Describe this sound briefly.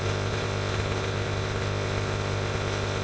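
Compressor nebulizer running close to the microphone. Its small air compressor gives a steady, even hum with an airy hiss, with no change in pitch or loudness.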